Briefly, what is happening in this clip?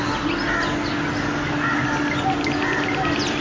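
Birds calling: many short chirps and calls from several birds, scattered throughout, over a steady low hum.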